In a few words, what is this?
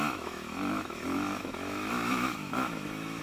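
dirt bike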